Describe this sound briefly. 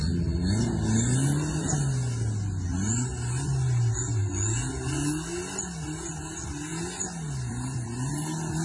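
A lifted Toyota pickup's engine revving up and down over and over as the driver works the throttle, with water splashing around the tyres.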